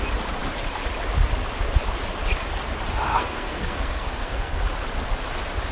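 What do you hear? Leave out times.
Creek water rippling steadily over a shallow riffle, with a low rumble underneath and scattered faint small splashes and ticks.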